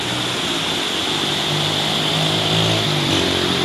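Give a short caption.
Fast, muddy mountain river rushing below a bridge: a steady, loud roar of water.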